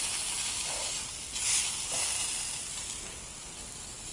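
Chicken sizzling in a hot frying pan as it is turned with tongs. The sizzle flares up briefly a little under two seconds in, then grows fainter.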